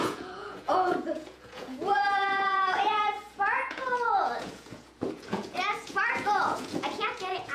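A young girl's high-pitched voice, excited talking and drawn-out exclamations, with a few short knocks from the cardboard shipping box she is opening.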